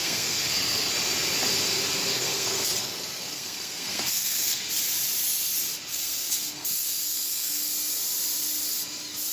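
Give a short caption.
Holztek six-sided CNC drilling machine drilling a wood panel at high speed.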